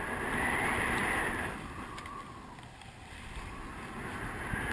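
Wind rushing over the microphone of a camera riding on a paraglider spinning through a SAT manoeuvre. It swells about a second in, dies down around the middle, and rises again near the end as the glider turns through the airflow.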